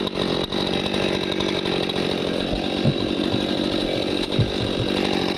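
Stihl MS261 C-M two-stroke chainsaw running steadily at high revs, cutting through a fallen log, with two brief dull knocks in the middle.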